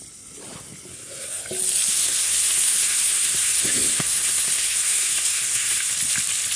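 Chicken drumsticks sizzling in a pan over a wood-fired camp stove: a steady frying hiss that comes in loudly about two seconds in and holds.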